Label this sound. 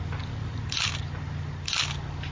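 camera shutter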